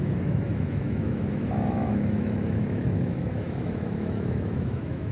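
A motor vehicle's engine running with a steady low rumble, a faint steady tone in it through the middle.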